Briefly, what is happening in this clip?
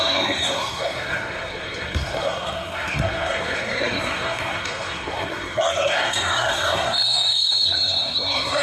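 Basketball game on a hardwood gym court: the ball bouncing, a few short high sneaker squeaks, and indistinct voices of players and spectators, echoing in the large gym.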